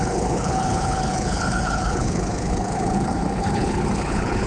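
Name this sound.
kart engine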